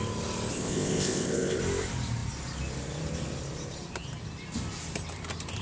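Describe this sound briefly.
Steady low rumble of motor traffic.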